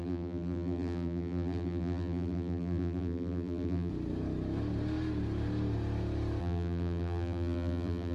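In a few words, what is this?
UTV engine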